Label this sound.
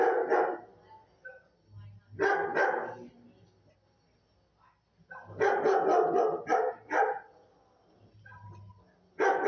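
dog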